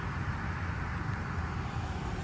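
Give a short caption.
Road traffic: cars passing one after another on a multi-lane road, each swelling and fading away, about five passes over a steady low rumble.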